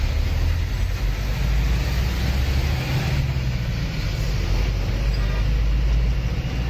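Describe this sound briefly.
Truck engine running steadily while driving, heard from inside the cab as a loud low drone, with road and traffic noise over it.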